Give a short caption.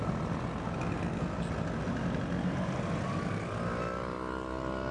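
A procession of Vespa scooters, many of them vintage two-stroke models, riding past with their engines running together.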